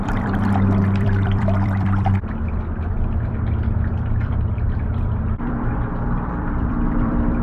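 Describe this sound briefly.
Running, trickling water over a steady low hum.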